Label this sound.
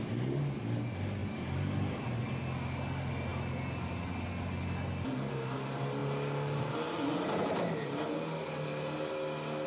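drag truck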